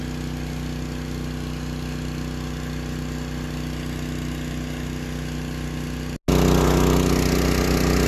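Small gasoline engine of a water pump running steadily, dewatering a pond. A brief cut about two-thirds of the way in, after which the engine is louder.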